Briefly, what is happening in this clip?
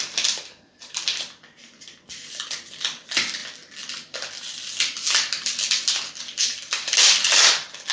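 Foil Pokémon booster pack wrapper crinkling and tearing as it is opened by hand, in a string of short irregular crackles.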